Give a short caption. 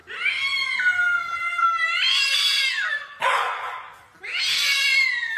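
Cats yowling at each other in a fight standoff: long, drawn-out threat yowls that waver up and down in pitch.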